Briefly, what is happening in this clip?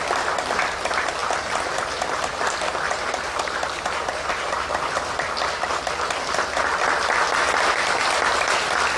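Audience applauding, many hands clapping together.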